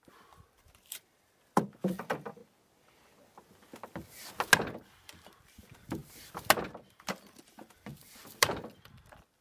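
Axe chopping a standing block, a vertical log clamped upright: four heavy strikes into the wood about two seconds apart, each a sharp thunk, with lighter knocks between them.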